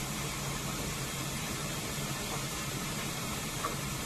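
Steady hiss with a faint low hum underneath; no distinct sound stands out.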